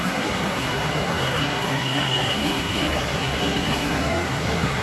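Steady low rumble of transport noise from outside, with a faint thin high whine from about one and a half seconds in until about four seconds in.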